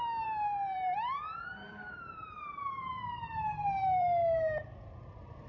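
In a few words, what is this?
siren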